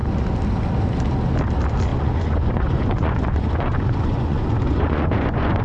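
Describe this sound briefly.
Wind rushing hard over the camera's microphone as a road bicycle descends a mountain pass at speed, a loud, steady roar with heavy low rumble.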